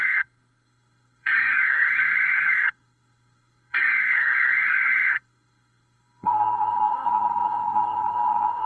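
Emergency Alert System tones: three bursts of warbling SAME header data, each about a second and a half, then a long steady two-tone attention signal that cuts off abruptly near the end.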